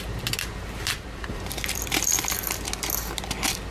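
A plastic bag crinkling as small crystal nail rhinestones are tipped into a small clear plastic jar, with a light clattering and tinkling of the stones. There are a few sharp clicks near the start and about a second in.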